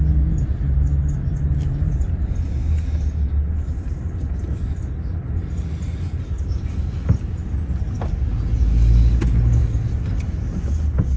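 A car driving on a gravel road, heard from inside the cabin: a steady low rumble of engine and tyres, with a few small clicks and knocks.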